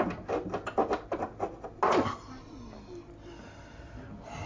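Quick clicks and taps of hands working at the screws and top edge of a wall-mounted microwave, with one loud knock about two seconds in, then quieter.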